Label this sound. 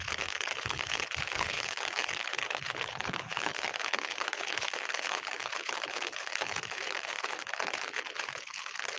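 rain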